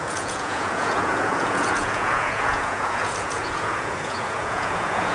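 Airbus A330-200 twin-engine jet airliner on final approach with its landing gear down: a steady rushing jet-engine noise that slowly grows louder as it nears.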